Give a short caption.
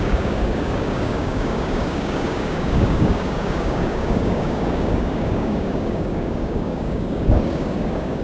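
Sea waves breaking and washing over the boulders of a rocky breakwater, the surf swelling and easing. Wind buffets the microphone.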